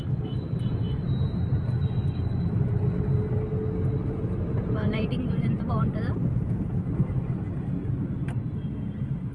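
Steady low rumble of engine and road noise inside the cabin of a moving car.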